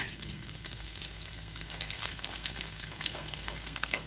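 A tempering of seeds, dals, dried red chillies and chopped garlic sizzling in hot oil in a steel kadai, with many small pops and crackles. A steel spoon stirs it against the pan.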